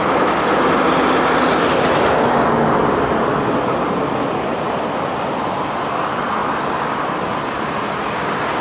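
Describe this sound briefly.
Airbus A320-232's IAE V2500 jet engines running at low taxi thrust as the airliner rolls slowly and turns.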